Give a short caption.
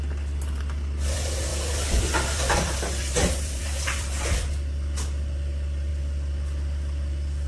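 Hot pandan agar-agar mixture being poured from a saucepan into an aluminium cake tin: liquid pouring and splashing into the tin.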